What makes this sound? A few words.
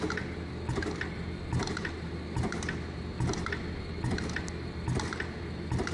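taping machine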